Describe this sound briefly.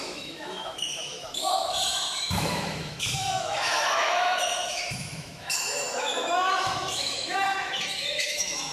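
Indoor volleyball match: repeated thuds of the ball being struck, mixed with shouting and cheering from players and spectators that echoes in a large sports hall.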